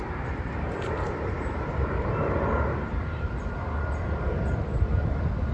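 Wind rumbling on the microphone over open-air background noise, with a faint thin steady whine for a few seconds in the middle.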